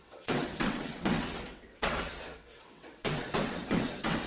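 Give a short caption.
Boxing gloves punching a hanging heavy bag in fast flurries of many hits.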